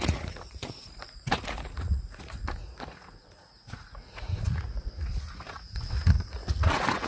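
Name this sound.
footsteps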